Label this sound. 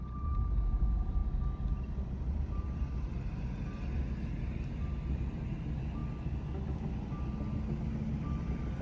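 vehicle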